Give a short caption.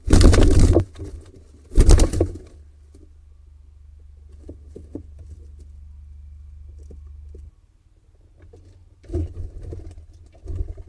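A barn owl attacking pigeons inside a wooden nest box: several loud bursts of scuffling, wing flapping and knocks against the box walls, with quieter rustling of the nest litter before and after.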